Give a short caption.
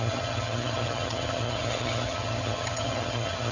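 A few sharp computer mouse clicks, two of them in quick pairs, over a steady electrical hum with a thin steady tone.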